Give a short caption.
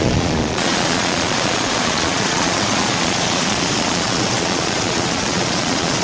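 Fast-flowing stream rushing steadily, a constant even roar of white water.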